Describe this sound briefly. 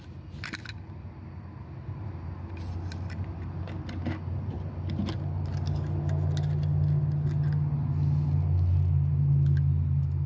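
Light clicks and clinks of small metal die-cast toy ambulances being handled and set down on a wooden table.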